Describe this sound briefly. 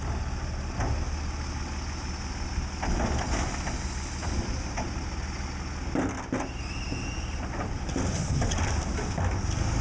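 Labrie automated side-loader garbage truck on a Freightliner chassis.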